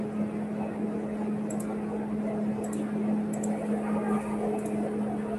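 Steady low hum over faint room noise, with a few faint, short clicks.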